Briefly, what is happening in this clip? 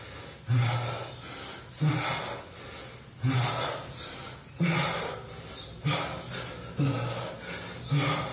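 A man's hard, rhythmic breathing under effort.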